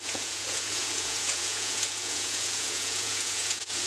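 Sliced onions sizzling in hot oil in a frying pan: a steady frying hiss that starts as the onions go in, with a brief dip near the end.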